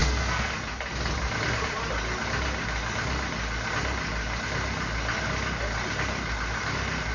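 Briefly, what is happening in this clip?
Mercedes-Benz 307D's four-cylinder diesel engine idling steadily.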